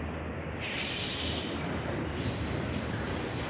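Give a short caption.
Autorack freight cars rolling past with a steady rumble.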